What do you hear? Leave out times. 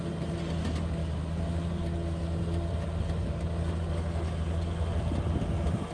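Heavy diesel engine of an earthmoving machine running steadily, its revs dropping and picking up again several times.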